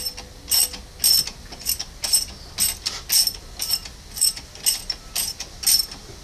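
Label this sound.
ratchet wrench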